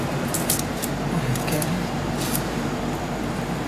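Fingers peeling garlic cloves: a few faint, light clicks and rustles of papery skin over a low steady hum.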